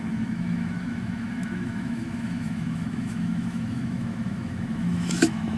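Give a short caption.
A steady low hum.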